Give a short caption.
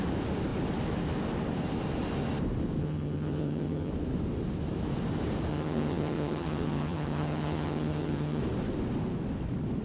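Wind rushing over the microphone on a small motorcycle at road speed.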